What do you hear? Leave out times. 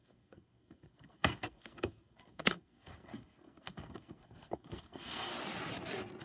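Cardboard toy box and its packaging being handled: scattered knocks and scrapes.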